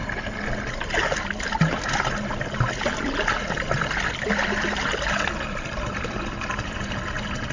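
Water running steadily from the spout of a natural roadside spring fountain.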